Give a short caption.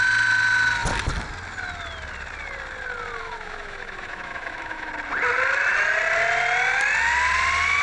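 Motor and propeller of a radio-controlled Hurricane model plane, heard from a camera mounted on the plane, running at a steady high whine.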